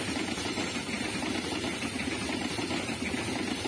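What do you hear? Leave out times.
Long freight train of open-top freight wagons rolling past close by: the loud, steady rolling noise of steel wheels on the rails.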